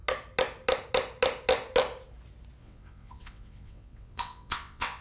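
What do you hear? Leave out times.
Small hammer striking a metal probe tapped into a timber piling, sending a stress wave across the wood to a stress wave timer to check for decay.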